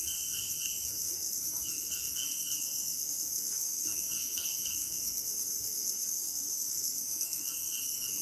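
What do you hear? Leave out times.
Steady high-pitched chorus of crickets in a mangrove forest.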